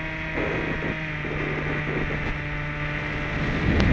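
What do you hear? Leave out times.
Motor and propeller of an FPV model airplane heard through its onboard microphone, over wind rush.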